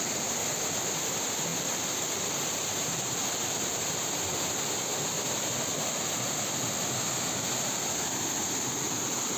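Water pouring down a small rocky waterfall, a steady loud rush of falling and splashing water.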